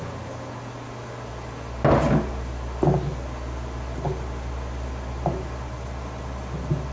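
Knocks on a steel mixing bowl as the mixer-grinder jar is emptied of ground oat flour and the flour is worked by hand. There is one sharp knock about two seconds in, then four lighter knocks about a second apart.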